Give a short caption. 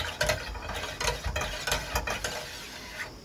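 A cleaning rod with a patch is worked in and out of a muzzleloader barrel, making a scratchy rubbing with rattling clicks of the rod against the metal.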